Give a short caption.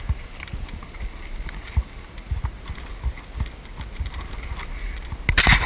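Mountain bike riding on a gravel track: tyres crunching over loose stones, with scattered rattles and knocks, and wind buffeting the microphone.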